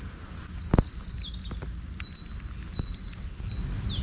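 Low rumble of wind on the microphone, with birds chirping high over it, around half a second in and again near the end. A single sharp thump about half a second in is the loudest sound.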